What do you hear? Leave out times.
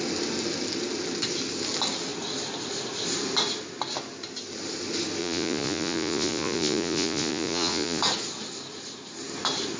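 Fried rice sizzling in a wok while a metal wok ladle stirs and tosses it, with repeated clanks and scrapes of the ladle against the pan.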